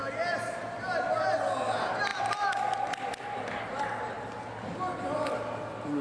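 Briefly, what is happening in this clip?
Voices calling out across a gymnasium during a wrestling bout.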